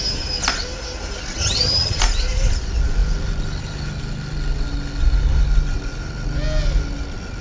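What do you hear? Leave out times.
Pan-and-tilt motors and gear train of a DIY antenna tracker running as the head turns.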